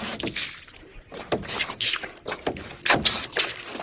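Hand bilge pump worked in repeated strokes, each stroke sending a splashing spurt of water out of the pump's outlet. The sound is the kayak's cockpit being pumped dry of the water taken on during a self-rescue.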